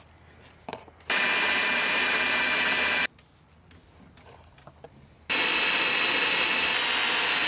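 Cordless power drill running in two steady runs of about two and three seconds, each starting and stopping abruptly, with a few short blips near the end: drilling the hole for a cable deck gland.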